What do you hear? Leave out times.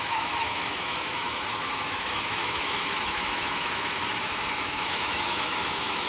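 Homemade band sawmill's blade cutting lengthwise through a large teak stump, a steady rushing noise that holds without a break.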